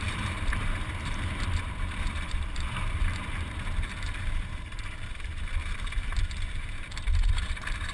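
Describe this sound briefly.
Helmet-mounted camera on a mountain bike descending a rough, rocky dirt trail.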